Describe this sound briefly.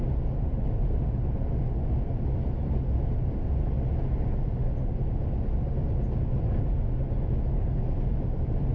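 Cabin noise of a Scania Fencer F1 coach on the move: a steady low rumble of engine and tyres on the road, holding level without any gear changes or revving.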